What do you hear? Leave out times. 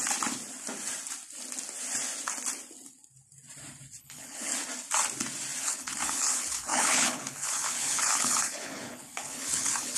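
Dry, gritty dirt crushed and crumbled by hand.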